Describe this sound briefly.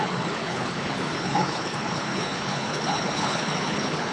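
Outdoor ambience.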